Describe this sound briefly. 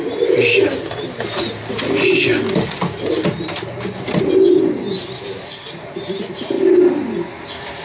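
Argovien white-tailed pigeons cooing.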